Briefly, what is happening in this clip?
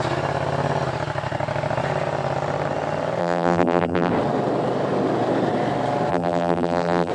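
Yamaha MT-07 parallel-twin engine running through a Tiger full exhaust system with decat headers, at low speed with the throttle blipped.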